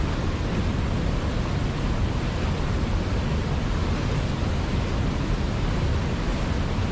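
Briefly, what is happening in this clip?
Rushing white water of a mountain river and waterfall pouring over rocks.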